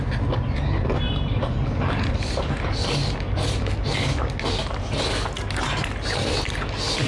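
Close-miked eating sounds: chewing and wet mouth smacks, with fingers squishing and mixing rice and fried bitter gourd on a plate. It comes as an irregular run of small clicks and smacks over a low steady hum.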